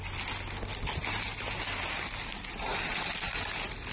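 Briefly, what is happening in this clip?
Dry pine-needle and leaf litter crackling and rustling under a hand as it works around mushrooms on the forest floor, with a few sharp snaps of twigs or needles.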